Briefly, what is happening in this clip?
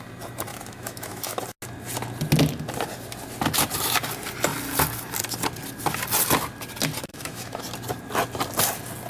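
Scissors cutting through a hard plastic clamshell blister pack, and the stiff plastic and cardboard backing being crinkled, bent and pulled apart to free a multitool. The sound is a stream of irregular snips, crackles and scrapes.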